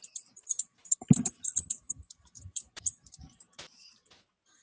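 Computer keyboard typing and clicking in an irregular run of short taps, with a heavier thud about a second in.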